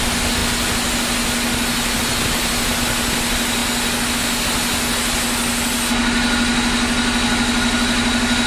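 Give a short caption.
Large vertical band saw running steadily while resawing jackfruit-wood planks lengthwise.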